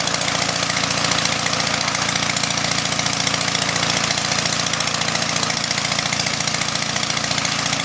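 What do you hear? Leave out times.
The engines of a replica Port Victoria PV8 Eastchurch Kitten and an SE5a, two First World War biplanes, running together at a steady, even speed.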